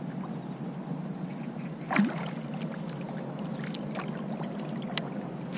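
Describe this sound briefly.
Water lapping and sloshing steadily at the waterline of a small boat on a lake.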